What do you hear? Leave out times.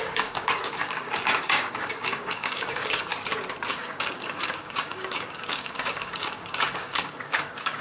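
Irregular small clicks and taps of a precision screwdriver and hard plastic parts being handled while screws are taken out of an XQ Toys RC M1A2 Abrams tank's plastic turret.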